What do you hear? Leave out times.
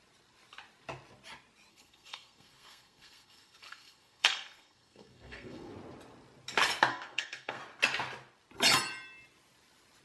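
Kitchen utensils, a steel knife, a wooden spatula and chopsticks, being wiped with a cloth and laid down on a sink drainboard: irregular clinks and knocks of metal and wood, some with a short metallic ring.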